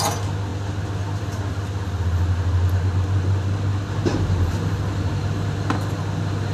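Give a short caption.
A steady low hum, with a few light clicks and taps from small repair tools such as tweezers handled on a workbench.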